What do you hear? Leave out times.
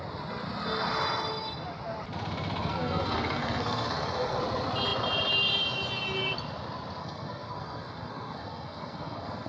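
Busy street traffic of motorcycles and auto-rickshaws passing.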